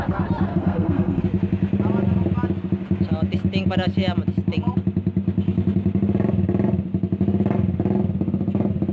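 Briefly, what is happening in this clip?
Small single-cylinder underbone motorcycle engine idling steadily with an even beat.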